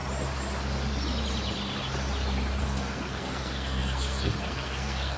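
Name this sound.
bird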